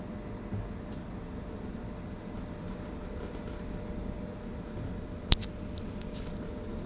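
Tram interior while running, a steady low rumble with a faint hum. A single sharp click comes about five and a half seconds in, followed by a scatter of faint ticks.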